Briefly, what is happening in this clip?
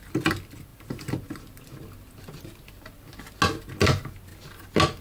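Tools and small hard parts being handled during a studio-monitor teardown: irregular clicks, taps and clinks in scattered clusters, with short quiet gaps between them.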